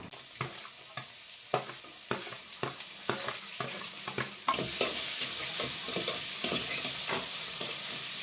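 A metal spoon scraping and tapping against a metal pan of frying shallots and coconut bits. About four and a half seconds in, a steady sizzle starts as chopped raw green mango is tipped in from a plate and stirred into the hot oil.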